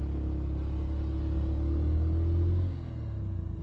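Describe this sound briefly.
Motorcycle engine running and revving as it rides through soft sand, its pitch rising and falling unevenly.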